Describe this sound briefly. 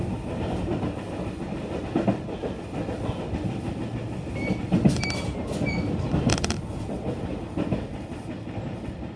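A JR Kyushu BEC819 series battery-electric train running along the line, heard inside the passenger car: a steady rumble of wheels on rail with scattered clicks from rail joints.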